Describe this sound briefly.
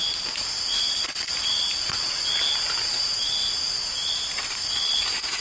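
Night-time insect chorus: a steady high-pitched buzzing.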